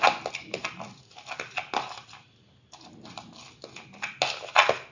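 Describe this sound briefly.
A metal fork stirring and mashing soft butter with chopped garlic and coriander in a plastic bowl: irregular scraping and squishing strokes against the bowl, some louder than others.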